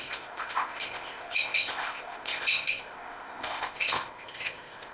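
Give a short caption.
Light metallic clinks and rattles in short, irregular bursts, a dozen or so, with a ringing edge.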